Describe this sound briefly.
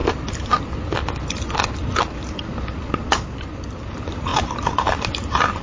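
Slate pencil being bitten and chewed right at the microphone.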